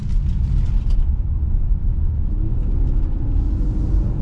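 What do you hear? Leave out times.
A 2024 Nissan Pathfinder SUV cruising, heard from inside the cabin: a steady low rumble of road and engine noise.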